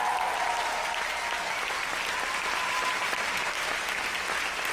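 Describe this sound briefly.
Audience applauding: dense, steady clapping from a large crowd in a hall.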